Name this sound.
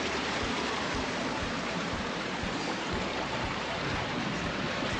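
footsteps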